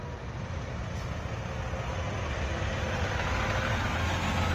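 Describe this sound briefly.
Heavy diesel trucks going by.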